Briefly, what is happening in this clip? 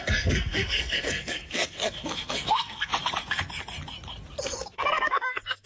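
People laughing in rapid bursts.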